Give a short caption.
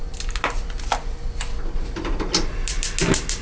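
A few light taps and clicks.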